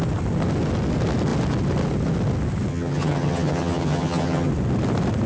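Steady rush of wind buffeting the microphone at a car's side window while driving, with the car's road noise underneath.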